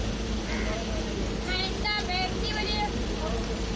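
Steady running rumble of a passenger train accelerating out of a station, heard from a coach window, with a constant hum under it. Near the middle a high-pitched voice calls out briefly in a few short bursts.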